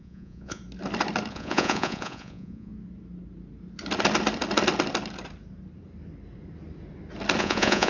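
Black domestic sewing machine stitching in three short runs, each a second or two long, with a fast, even rattle of the needle and stops in between.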